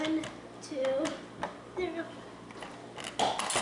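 A quick cluster of hard plastic clicks and rattles about three seconds in: the Trouble game's Pop-O-Matic dome being pressed and the die clattering inside it. Children's voices before it.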